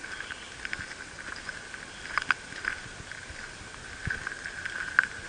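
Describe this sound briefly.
A steady high-pitched chorus of calling animals, with scattered clicks and a few low knocks.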